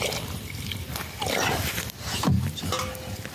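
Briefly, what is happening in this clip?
Metal spoon stirring and knocking against a metal pot of cooking rice, with scattered clinks of metal on metal.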